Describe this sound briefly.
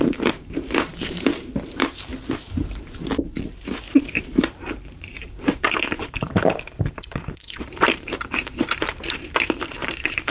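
Close-miked chewing of a chocolate-coated Choco Pie snack cake, with many quick, irregular wet mouth clicks.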